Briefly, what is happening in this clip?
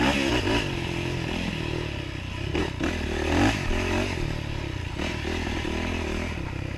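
Off-road motorcycle engine revving up and down as it is ridden hard over a rough dirt trail, with knocks and clatter from the bike over bumps.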